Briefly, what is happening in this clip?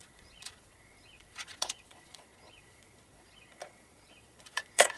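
Scattered light metallic clicks and clinks of a timing chain being worked onto the sprockets of an R53 Mini Cooper S engine.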